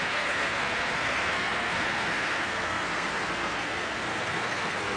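Rain falling steadily: a loud, even hiss with no break.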